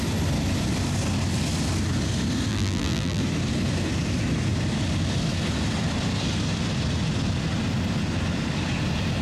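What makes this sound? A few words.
freight train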